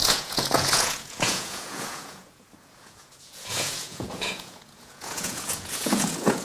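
Plastic shrink-wrap crinkling and tearing as it is pulled off a trading-card box. It comes in irregular crackles, with a short quiet pause near the middle.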